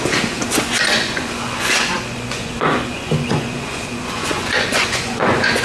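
Door and latch of an Evenheat electric heat-treating oven being worked while the knife blade is handled in the chamber: scattered small metallic clicks and knocks, sharpest about two and a half seconds in and again about five seconds in as the door is shut and latched.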